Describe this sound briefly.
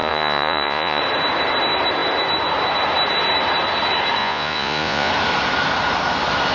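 Jet airliner engines running.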